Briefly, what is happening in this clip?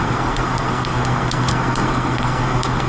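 Irregular soft clicks and light scraping as a plastic card spreads thermal paste across a CPU heatsink's metal base, over a steady low hum.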